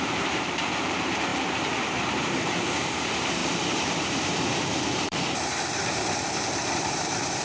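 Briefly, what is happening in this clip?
A tractor-driven maize dehusking and shelling machine runs steadily. Its drum and fans and the tractor driving it make a continuous mechanical noise.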